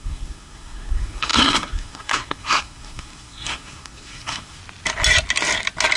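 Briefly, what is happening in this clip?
Scrapes, clicks and rustles of hands handling a Stihl KM 100 R engine unit and its blade attachment, with crunching steps on gravel; the engine is not running.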